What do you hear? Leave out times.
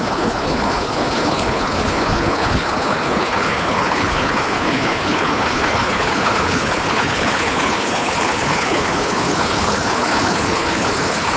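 Mountain stream rushing steadily, a continuous even wash of running water.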